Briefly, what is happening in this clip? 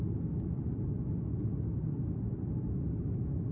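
Steady, loud low rumble of an Airbus A330's engines and airflow heard inside the passenger cabin.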